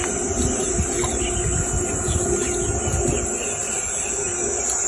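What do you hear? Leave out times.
Steady, high-pitched chorus of insects, with a low uneven rumble underneath.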